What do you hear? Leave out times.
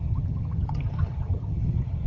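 Low, steady wind rumble on the microphone and water sloshing around a small drifting boat.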